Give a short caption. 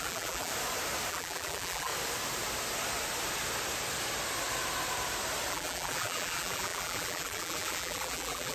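Steady rushing of falling water from an artificial waterfall.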